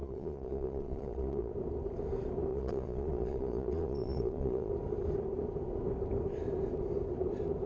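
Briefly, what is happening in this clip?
Wind rushing over an action camera's microphone with road-bike tyre noise on asphalt at about 30 km/h: a steady, loud rushing rumble.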